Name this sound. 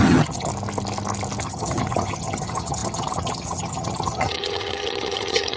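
frying pan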